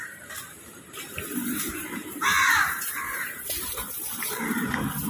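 A crow cawing repeatedly outdoors, a series of short, harsh calls, the loudest about two seconds in.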